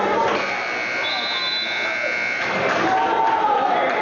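Gymnasium scoreboard buzzer sounding one steady tone for about two seconds, marking the end of a wrestling period, over crowd shouting.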